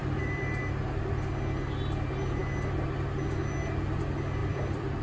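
Route bus reversing slowly, its engine running with a steady low hum while the reversing warning beeps about once a second, heard from the driver's seat.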